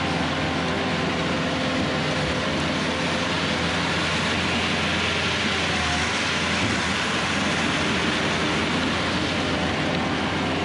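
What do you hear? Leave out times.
Diesel engine of heavy construction equipment running steadily under work, a constant low drone with a few held tones above it.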